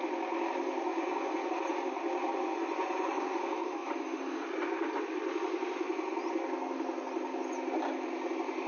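JCB 3DX backhoe loader's diesel engine running steadily as the backhoe arm digs into the soil, with a few short knocks: near the start, about halfway and near the end.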